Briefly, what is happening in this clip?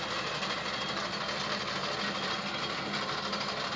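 Tractor engine running steadily under load, with the reciprocating cutter bar of a tractor-mounted reaper working as it cuts a standing green fodder crop.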